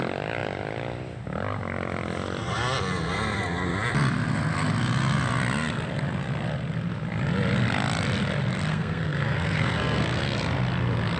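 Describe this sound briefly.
Several racing quad bike (ATV) engines revving hard, the pitch climbing and dropping over and over as the riders accelerate and shift.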